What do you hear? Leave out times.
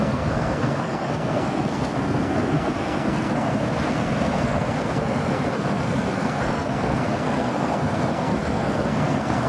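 Shallow rocky stream pouring over a low stone ledge in a small cascade: a steady rush of splashing water.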